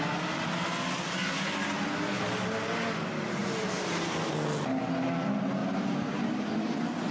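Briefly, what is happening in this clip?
Several historic racing cars' engines revving and passing by on a circuit, their overlapping notes rising and falling.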